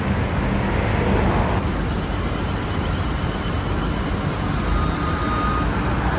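Steady city traffic noise, a low even rumble with no single vehicle standing out.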